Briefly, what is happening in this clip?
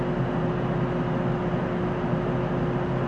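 Steady whirring hum of the Tektronix TDS 510A oscilloscope's cooling fan during its power-up hardware checks, with a few light clicks.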